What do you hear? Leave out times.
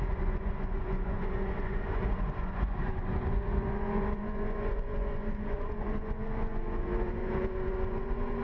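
Ferrari 430 GT3's V8 racing engine heard from inside the cockpit, pulling hard with its pitch climbing slowly.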